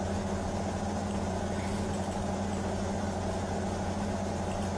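Steady low background hum, even and unchanging, with a couple of faint clicks about one and two seconds in.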